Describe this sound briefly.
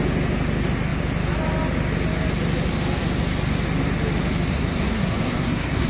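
Compressed-air gravity-feed spray gun spraying paint.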